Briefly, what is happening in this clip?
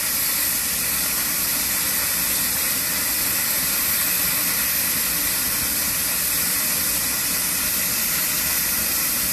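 Steam hissing steadily and loudly from GWR Saint-class 4-6-0 locomotive No. 2999 standing in steam.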